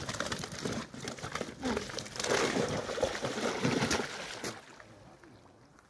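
Water splashing and dripping from a wet landing net holding a large fish as it is carried, with rustling and clicking. It dies down about four and a half seconds in.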